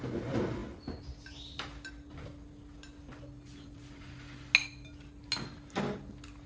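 Metal spoons and forks clinking and scraping against ceramic bowls during a meal. There are scattered sharp clinks, the loudest about two thirds of the way in, with a few more just after. A faint steady hum runs underneath.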